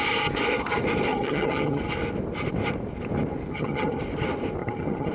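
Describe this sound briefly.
A horse cantering across turf, heard from the rider's helmet camera. Wind noise runs throughout, with irregular thuds and clicks from the hoofbeats and tack and a steady hum.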